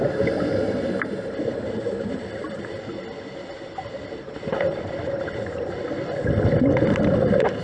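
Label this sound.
diver bubbles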